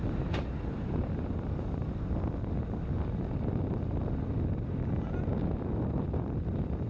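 Steady wind rumble on the microphone over road and traffic noise, heard from a vehicle moving through traffic.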